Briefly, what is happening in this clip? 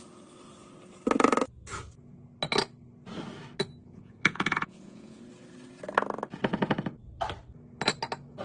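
Restocking sounds.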